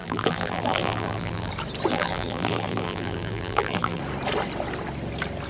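A kayak being paddled on calm water: paddle strokes with water dripping and light knocks of the paddle, over a low steady hum.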